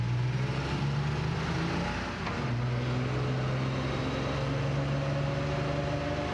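Old pickup truck's engine running on the road, heard from inside the cab. The engine note dips and breaks briefly about two and a half seconds in, then picks up again and climbs slowly.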